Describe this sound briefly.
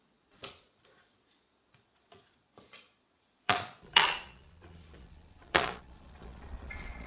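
Kitchen handling sounds: a few soft clicks and knocks.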